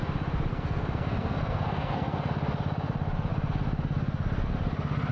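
Boeing 737-400's CFM56 jet engines running at taxi power as the airliner taxis past, a steady low rumble with a fast, even flutter.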